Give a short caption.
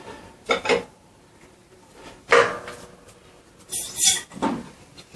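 Bottle jack of a hydraulic shop press being pumped by its handle to press a bush into a Land Rover Defender radius arm: a series of metallic clicks and clanks.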